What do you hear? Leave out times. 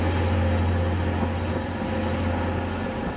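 Class 185 Desiro diesel multiple unit running past close by.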